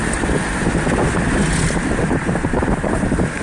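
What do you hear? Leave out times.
Wind buffeting the microphone over the steady running of car engines in a slow-moving column of cars.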